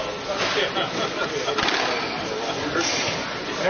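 Indistinct talking of people around a squash court, with one sharp knock about two seconds in.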